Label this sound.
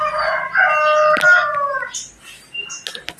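rooster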